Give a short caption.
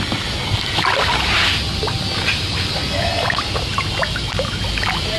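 Farmed fish splashing and plopping at the surface of the tank as they take thrown feed pellets.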